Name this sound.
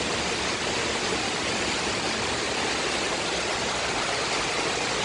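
rain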